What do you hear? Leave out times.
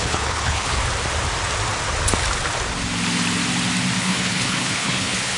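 Shallow creek water running steadily over rocks, a continuous rushing.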